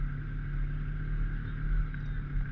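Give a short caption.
Motorboat engine running at a steady speed: a continuous drone that holds its pitch, with rushing noise around it.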